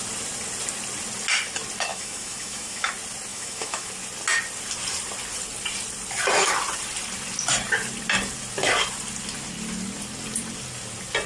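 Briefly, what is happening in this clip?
Sliced tomatoes scraped off a plate with a plastic spoon into a pan of onions frying in oil: scattered clicks and knocks of the spoon against plate and pan over a faint, steady sizzle.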